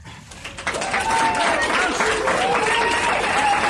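Muddy water splashing and sloshing as men wading in a flooded ditch heave a concrete slab out of it, starting loudly about a second in, with voices calling out over it.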